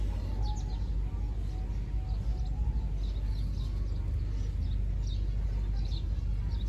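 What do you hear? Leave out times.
Small birds chirping: short high chirps scattered throughout, over a steady low rumble.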